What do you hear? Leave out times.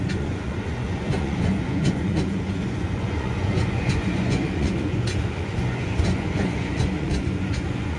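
Passenger coaches of a steam-hauled train rolling past close by: a steady rumble, with the wheels clicking over the rail joints.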